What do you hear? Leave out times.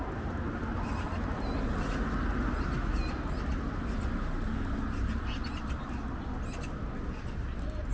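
City street ambience heard while walking: a steady low rumble with scattered sharp clicks.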